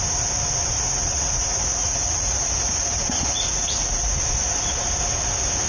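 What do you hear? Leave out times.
Steady, high-pitched shrilling of an insect chorus that never lets up.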